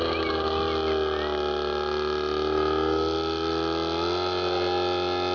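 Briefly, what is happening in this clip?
Small tractor engine running hard.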